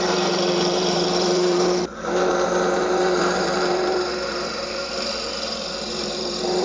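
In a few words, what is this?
wood lathe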